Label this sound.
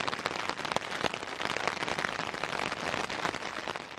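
rain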